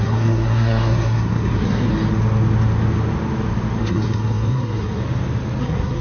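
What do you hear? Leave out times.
Honeybees buzzing around the opened hive, a steady hum with overlapping pitches that drift up and down.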